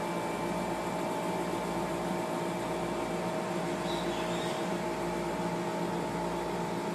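A steady hum made of several fixed tones over a faint hiss, easing off slightly near the end.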